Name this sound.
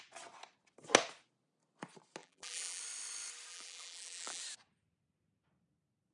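domino joiner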